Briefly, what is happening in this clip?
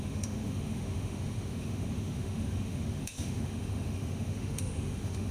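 A few sharp metallic clinks and taps, scattered and unevenly spaced, as a steel bar works a new oil seal into the rotary motor's seal housing. A steady low hum runs underneath.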